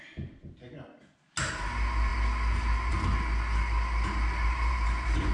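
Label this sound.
electric hoist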